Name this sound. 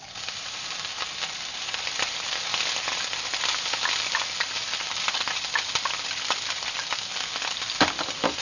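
frying food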